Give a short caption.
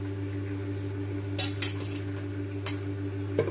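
A kitchen utensil clinking and knocking against a stainless steel pot, about a dozen scattered strikes, over a steady low hum.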